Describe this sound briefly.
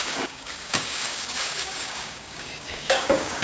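Restaurant kitchen clatter.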